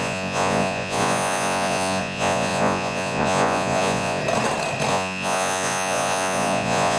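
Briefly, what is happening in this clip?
Electric hand mixer running on low, its beaters whirring and rattling in a glass bowl as a first portion of the flour mixture is beaten into cake batter.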